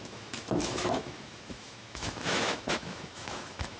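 Cardboard box being bent and folded by hand: a sharp knock of the card under a second in, then soft rustling and scraping of the cardboard with a few small clicks.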